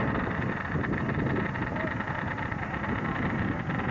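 Snowmobile engines running steadily in the staging area, with people's voices talking over them.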